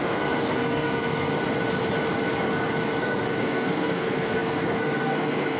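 Steady in-flight cabin noise of a Boeing 737-900ER heard from a window seat over the wing: the rush of airflow and the drone of its CFM56 turbofan engines, with a steady hum and a fainter, higher whine held on top.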